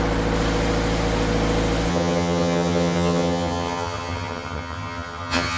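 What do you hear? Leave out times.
Subaru BRZ's flat-four boxer engine heard at the tailpipes. With the fully stock exhaust it runs at a steady fast idle just after a cold start; after a brief drop it idles again.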